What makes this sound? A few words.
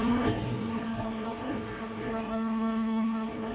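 hydraulic press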